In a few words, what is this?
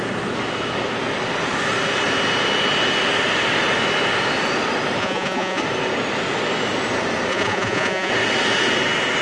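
jet engine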